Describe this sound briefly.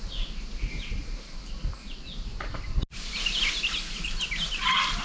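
Free-range chickens clucking, over a dense scatter of short, high bird chirps.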